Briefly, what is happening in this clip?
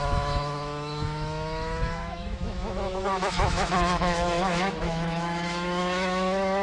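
Two-stroke racing kart engine running at high revs.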